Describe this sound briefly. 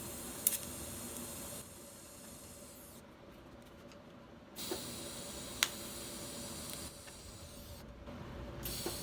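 TIG welding arc on a stainless steel bolt being welded to a round plate.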